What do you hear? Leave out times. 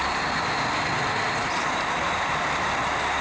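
Dive boat's motor running steadily under way, with wind and rushing water.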